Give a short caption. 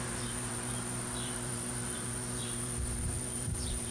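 Insects droning steadily at a high pitch, with scattered short chirps, over a steady low hum.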